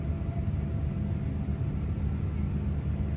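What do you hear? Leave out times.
Boeing 787-8 engines running at climb power, heard inside the cabin from a seat over the wing: a loud, steady low rumble with a faint steady whine above it.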